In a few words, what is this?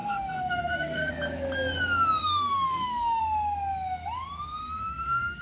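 siren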